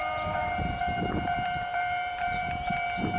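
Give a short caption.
A Nagano Electric Railway 3500-series electric train approaches.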